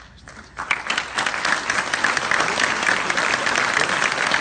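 Audience applauding: the clapping swells up over the first second, then runs on as a loud, dense clatter of many hands.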